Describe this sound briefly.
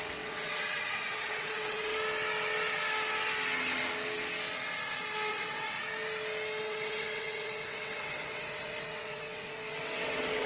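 Blade 450 electric RC helicopter's motor and main rotor running with a steady high whine as it lifts off the grass and flies.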